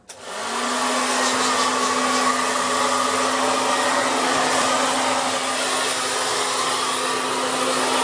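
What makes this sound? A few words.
hair dryer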